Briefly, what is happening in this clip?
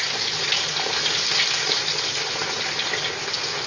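A piece of marinated lamb loin frying in lamb fat heated to about 210 °C.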